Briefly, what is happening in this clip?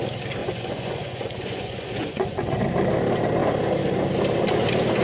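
A car's engine running slowly, heard from inside the cabin as it creeps down a steep, rough track, with a few short knocks from the car jolting over the ground.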